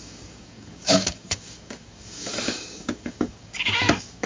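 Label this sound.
cat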